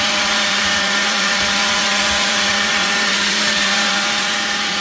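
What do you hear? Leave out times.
Stick vacuum cleaner running steadily, a constant motor whine with hissing suction.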